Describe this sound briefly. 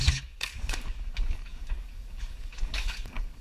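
Airsoft electric rifle firing three short bursts.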